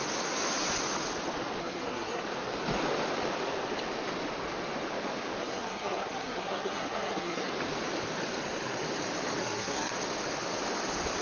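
Mountain stream flowing steadily over its bed: an even, unbroken rush of water.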